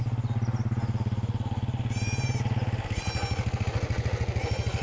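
A small engine running steadily with a rapid, even putter. Two short, high chirps come about two and three seconds in.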